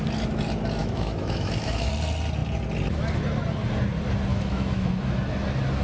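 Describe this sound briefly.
A McLaren 675LT's twin-turbo V8 idling steadily.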